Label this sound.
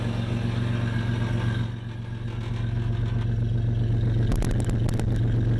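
car engine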